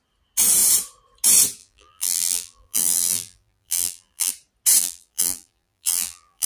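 Aerosol can of spray-on bed liner coating hissing in about eleven short bursts. The first few bursts are about half a second each and the later ones are quicker, as a rust-protective coat goes onto metal clamps.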